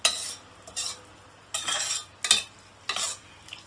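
Metal spoon stirring a saucy stir-fry of peppers and onions in a stainless steel pot, scraping against the pot in a series of short strokes, with a pause about a second in. A faint sizzle of frying runs underneath.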